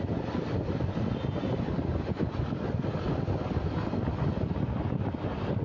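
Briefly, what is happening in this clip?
Steady rush of wind on the microphone of a phone mounted on a moving two-wheeler's handlebars, with the bike's engine and road noise beneath.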